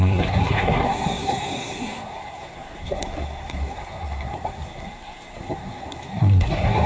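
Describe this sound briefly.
Scuba diver breathing through a regulator, heard underwater.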